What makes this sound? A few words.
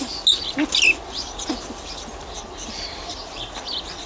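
rat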